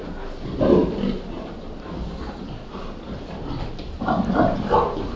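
Large fattening pigs grunting in their pen: one grunt about half a second in, then a run of several short grunts near the end.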